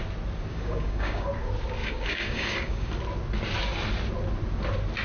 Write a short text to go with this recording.
former palm oil factory and storage, closed since decades, now beeing rebuild as luxus lofts, construction set on ground floor, lots of debris, binaural exploration.